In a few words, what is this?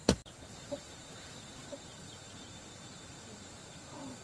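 insect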